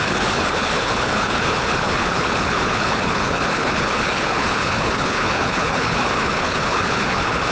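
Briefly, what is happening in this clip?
Overflow water from a dam's spillway pouring down a rock slope into the river below: a loud, steady rush of white water.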